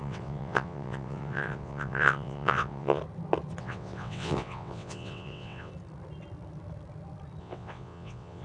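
Close-miked crunching and chewing of a crisp snack: a run of sharp crunches in the first half, then softer, sparser chewing. A steady low hum runs underneath.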